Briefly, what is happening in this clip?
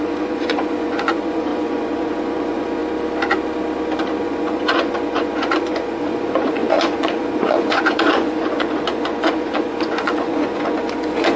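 Irregular clicks and scrapes of metal tweezers working inside a computer's DVD drive to free a stuck match, over a steady hum.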